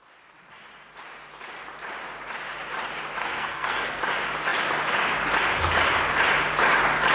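Concert audience applauding, fading in from silence and growing steadily louder, the clapping settling into an even rhythmic beat.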